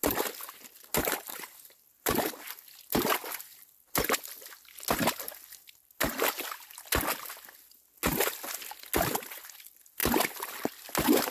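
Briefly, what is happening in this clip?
Homemade ice chipper.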